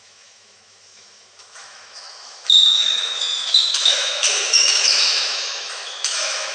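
Table tennis rally: the celluloid-plastic ball clicking sharply off the bats and table in quick succession, with high squeaks of players' shoes on the sports floor. It starts suddenly about three seconds in, after near silence.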